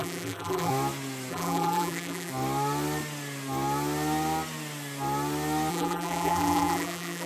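Kawasaki TA33 two-stroke brush cutter engine with a 37 mm cylinder, its throttle blipped over and over so the revs climb and fall back about once a second. It is then held at high revs for about two seconds before dropping back to idle near the end.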